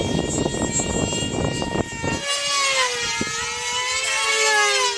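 Two small two-stroke control-line combat model engines running at high speed, a buzzing whine whose pitch rises and falls as the models circle. About halfway through, the rough, noisy start clears into two distinct whines at slightly different pitches.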